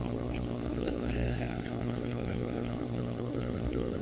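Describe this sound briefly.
Engine lathe running during single-point thread cutting: a steady low hum with evenly spaced overtones, with a few faint brief ticks and hisses.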